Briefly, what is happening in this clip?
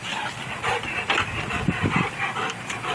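A dog making faint, scattered small noises.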